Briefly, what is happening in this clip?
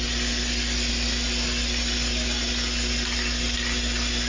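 Aerosol spray-paint can hissing in one long, steady spray as black paint is laid over a canvas, with a steady low hum underneath.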